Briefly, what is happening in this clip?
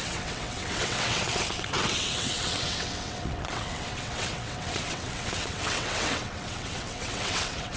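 Nylon stuff sack rustling and crinkling as it is handled, folded and rolled up.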